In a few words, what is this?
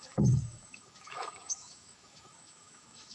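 thump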